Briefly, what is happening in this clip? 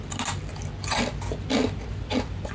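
Crunchy veggie straw snacks being bitten and chewed close to the microphone.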